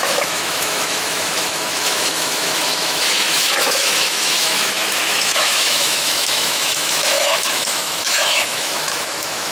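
Spaghetti with small freshwater crabs and asparagus sizzling in oil in a frying pan, stirred and tossed with metal tongs. There is a steady sizzle, with a few louder stirring strokes about three and a half seconds in and again near the end.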